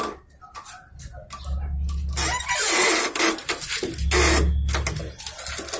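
Hand screen printing of paper cards: a series of short scraping, rustling swishes as the squeegee is drawn across the screen and printed sheets are handled, with a low rumble under several strokes.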